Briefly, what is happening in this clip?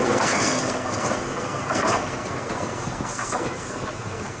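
Ohmi Railway's chopper-controlled electric train 301F passing close by, its wheels clacking over the rail joints.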